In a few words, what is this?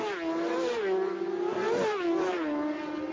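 motorcycle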